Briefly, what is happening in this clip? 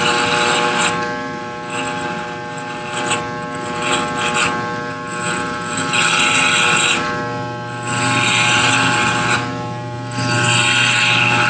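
Electric hair clippers buzzing steadily.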